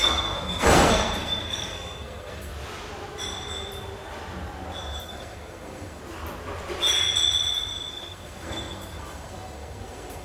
Berlin, Urbanstr., Nachbarschaftshaus - entry hall
entry hall ambiance
Berlin, Germany